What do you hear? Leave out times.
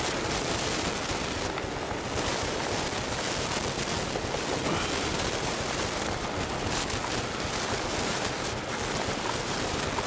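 Clear plastic bag crinkling and rustling right against the microphone.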